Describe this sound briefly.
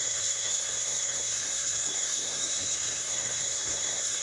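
A small drone motor spins the main rotor of a plastic-bottle model helicopter, giving a steady high-pitched whine with a whir from the blades.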